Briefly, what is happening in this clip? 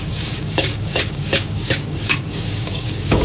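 Fried rice being stir-fried in a wok: a metal spatula scrapes and knocks against the wok again and again as the rice is tossed and turned, over a light sizzle.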